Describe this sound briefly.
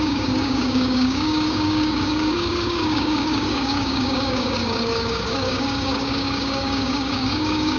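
Diesel bus engine idling steadily, a low even rumble. Over it runs a sustained wavering tone that steps between a few pitches.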